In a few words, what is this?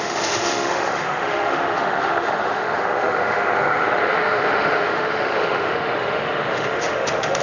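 propeller plane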